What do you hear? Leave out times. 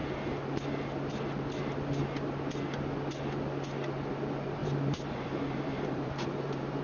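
TIG welding arc running steadily.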